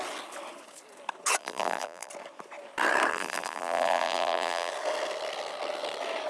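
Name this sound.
ice skates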